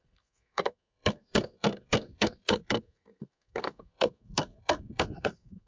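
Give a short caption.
Lead sheet being dressed in with a lead dresser.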